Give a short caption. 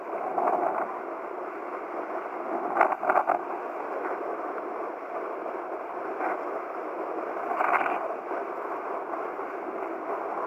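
Steady rush of wind and water as a kiteboard planes fast over choppy water in strong wind.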